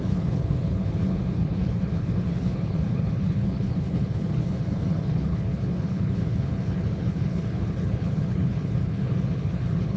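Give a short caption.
Airliner cabin noise during takeoff and climb: the engines and airflow make a loud, steady low rumble, with a faint steady hum above it.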